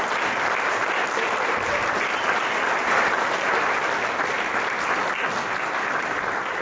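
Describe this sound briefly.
Audience applauding.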